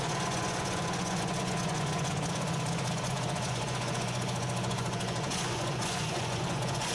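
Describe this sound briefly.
Garden tractor engine running loud at high throttle under load as it pulls a weight-transfer sled, its pitch wavering and sagging.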